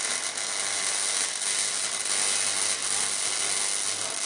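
MIG welding arc burning steadily as a bead is laid on construction-grade steel tubing.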